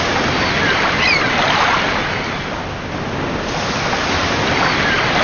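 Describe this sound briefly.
Open-ocean waves splashing around a small ocean rowing boat, with wind buffeting the microphone.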